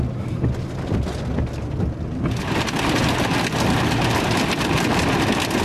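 Inside a vehicle, a low steady engine and road hum. About two and a half seconds in, heavy rain suddenly starts pelting the roof and windshield in a dense, loud patter that keeps on, brought by the storm's rear-flank downdraft.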